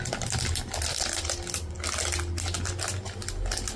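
Small clear plastic packet being handled and pulled open by hand: an irregular run of soft crinkles and clicks.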